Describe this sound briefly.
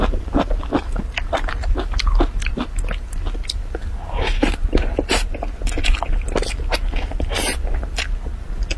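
Close-miked eating of soft cream cake from a spoon.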